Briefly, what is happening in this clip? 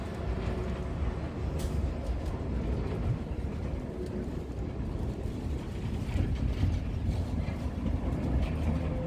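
Steady low rumble of a passenger train car rolling along the rails, heard from aboard the train.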